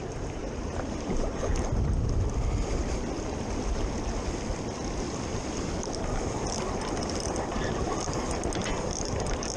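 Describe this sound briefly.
Fast river water rushing over rapids, with wind buffeting the microphone.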